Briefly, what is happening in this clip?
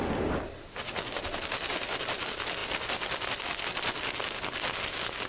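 Hands squeezing and crushing soft gym chalk powder.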